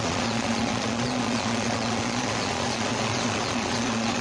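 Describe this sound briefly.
Bread gulab jamun dough balls frying in hot oil: a low, steady sizzle with faint little pops ticking along, over a constant hum.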